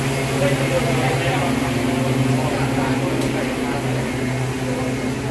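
Steady low mechanical hum of plant machinery or ventilation in a large warehouse, with indistinct voices in the background.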